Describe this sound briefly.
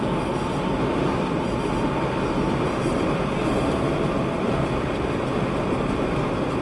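Steady road and tyre noise with engine drone, heard from inside a car cabin at highway speed, growing slightly louder over the stretch.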